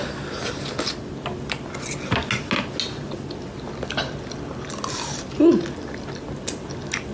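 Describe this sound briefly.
People chewing mouthfuls of spicy instant noodles, with scattered small clicks and crackles as a fork works in a bowl.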